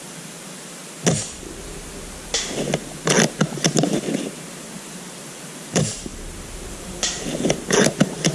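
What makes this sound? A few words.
airsoft rifle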